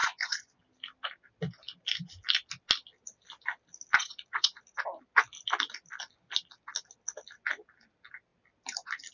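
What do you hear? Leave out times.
Close-miked eating sounds: a person chewing food, with many short wet mouth clicks and smacks coming in irregular runs with brief pauses between them.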